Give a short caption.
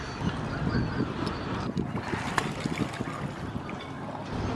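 Waterfront background noise with a few faint clicks.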